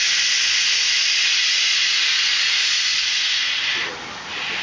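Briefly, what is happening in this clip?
Steam locomotive letting off steam in loud hissing blasts.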